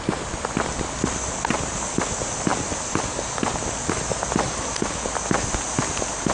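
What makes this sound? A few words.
footsteps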